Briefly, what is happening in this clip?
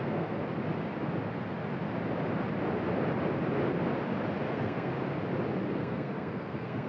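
Cumbre Vieja volcano erupting.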